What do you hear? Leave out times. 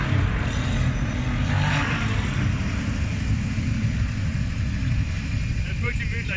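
Kawasaki KFX 700 V-Force quad's V-twin engine running under throttle as it rides across sand, its deep rumble filling the inside of a concrete cooling tower.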